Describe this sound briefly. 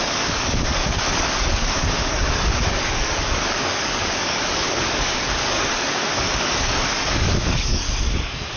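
Waterfall pouring into a plunge pool: a steady rush of falling water, with wind buffeting the microphone in uneven low gusts.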